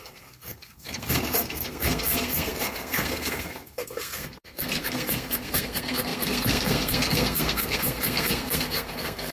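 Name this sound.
hand file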